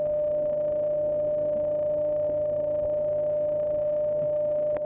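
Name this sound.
tone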